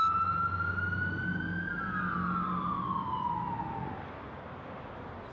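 Police car siren: a single long wail that climbs slowly, then falls in pitch and dies away about three and a half seconds in, over a low engine rumble.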